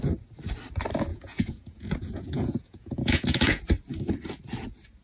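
Cardboard pull-to-start tear strip being ripped open on a toy box: a run of short rips and rustles, with the loudest, longest tear about three and a half seconds in.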